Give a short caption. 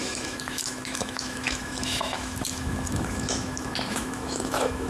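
Close-miked eating sounds: a person biting into and chewing small khinkali dumplings in cream sauce, with many short smacking mouth clicks, over a faint steady hum.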